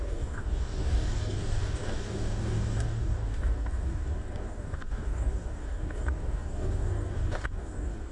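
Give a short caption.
Wind rushing over the microphone and road rumble while riding a Segway Ninebot ES1 Gen2 electric kick scooter on asphalt, with scattered clicks and rattles from bumps.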